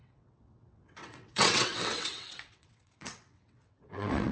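Hands working on a single-stage snowblower to check its drive belt: a sudden rattling scrape of plastic and metal parts about one and a half seconds in, a short click, then another scrape near the end.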